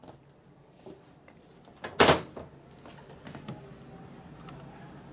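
Motorcycle brake caliper being handled on a rag-covered lift table: one sharp clack about one and a half seconds in, with a few faint clicks of handling over a low steady hum.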